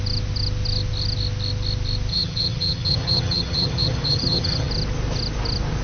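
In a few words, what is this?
cricket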